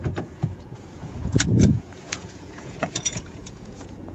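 Handling noise inside a quiet car cabin: a scatter of light clicks and knocks with one louder dull thump about one and a half seconds in, as the phone filming is turned around.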